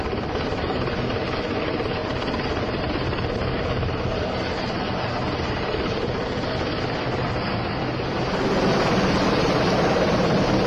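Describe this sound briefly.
RAF Sea King helicopter hovering close overhead.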